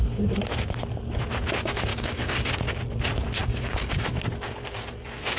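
Scattered clicks, taps and rustling, like handling noise and movement in a small room, over a steady low hum.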